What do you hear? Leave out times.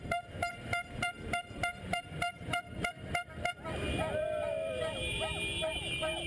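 Many vehicle horns honking without a break in a street motorcade, over the rumble of engines.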